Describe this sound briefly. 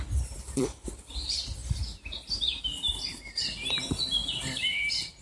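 Small birds chirping and singing throughout, with a few scattered sharp knocks.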